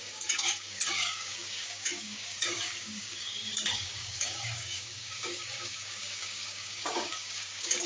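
Chopped cauliflower, carrots, green beans and potato sizzling as they are lightly fried in a pan, with a spatula stirring them and scraping against the pan at irregular moments.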